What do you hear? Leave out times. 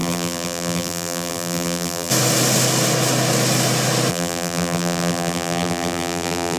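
Laverda AL Quattro Techno combine harvester running at a steady pitch while harvesting barley, its engine and threshing mechanism humming; the sound fades gradually as the machine moves away.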